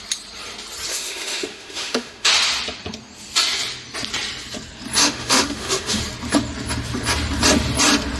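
A few knocks as a screw is set on the bit, then a cordless drill driving screws through a steel angle strip into the wooden cabinet side. From about halfway in it runs louder and denser, with many sharp clicks.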